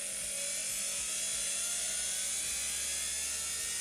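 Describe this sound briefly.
Washing-machine universal motor running on 220 V AC through a TRIAC dimmer, its whine rising slowly in pitch as the speed is turned up. It stays short of full power, which is put down to a 500 kilo-ohm resistor in the dimmer that limits the TRIAC's firing angle.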